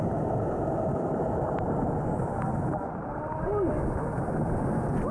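Steady rush of fast river water around a kayak, with wind noise on the microphone.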